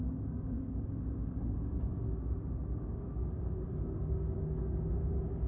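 Cabin road noise from a car cruising at highway speed: a steady low rumble of tyres on concrete pavement, with a faint engine hum.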